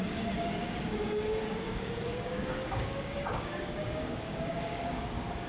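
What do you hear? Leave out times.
Tobu 100 series Spacia limited express electric train accelerating away from the platform: a motor whine rises steadily in pitch, drops back and rises again, over the rumble of the train on the track.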